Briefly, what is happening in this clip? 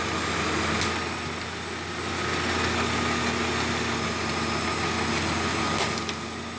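Heavy diesel machinery running steadily.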